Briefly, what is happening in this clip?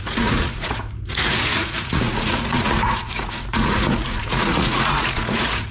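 A rolling pin pressed and rolled over baked crumble in a plastic bag: the dry pieces crunch and break and the bag crinkles, stroke after stroke.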